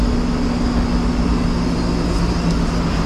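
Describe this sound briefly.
Steady mechanical drone of restaurant kitchen equipment: a low rumble with two steady hum tones.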